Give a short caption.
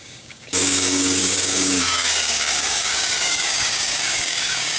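Bosch 3725DVS random orbit sander sanding corrosion off the aluminum bottom of a jon boat.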